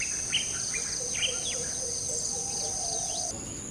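Outdoor countryside ambience: birds chirping and calling in short, quick notes over a steady high-pitched insect drone. The drone shifts in pitch about three and a half seconds in.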